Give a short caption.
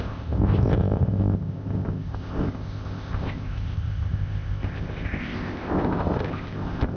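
Wind buffeting the microphone of a speedflying pilot's body-mounted camera in flight.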